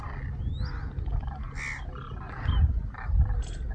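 Distant calls of a large flock of demoiselle cranes, many overlapping short calls. One rising whistle comes early, and low rumbles come near the end.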